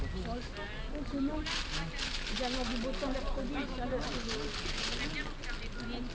audresseles, markttag, stände und wind
markttag am morgen, diverse stände, passanten und winde
fieldrecordings international:
social ambiences, topographic fieldrecordings